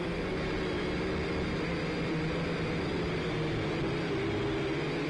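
Toy quadcopter's electric motors and propellers whining loudly and steadily, the pitch wavering up and down as the throttle changes.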